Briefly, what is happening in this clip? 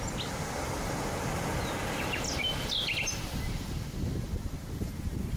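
Small birds chirping in scattered short calls over a steady low rushing of ocean surf.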